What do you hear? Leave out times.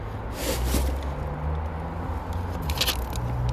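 Papers and plastic shopping bags being handled by hand: scattered rustles and crinkles.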